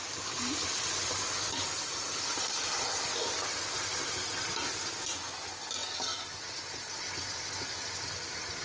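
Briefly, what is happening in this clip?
Meat pieces coated in ginger-garlic paste and onion paste sizzling in hot oil in a metal pot as a metal spoon stirs them. Scattered clicks and scrapes of the spoon against the pot sound over a steady hiss.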